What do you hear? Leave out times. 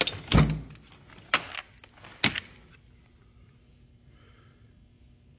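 Metal toolbox drawer full of cutting tools being moved.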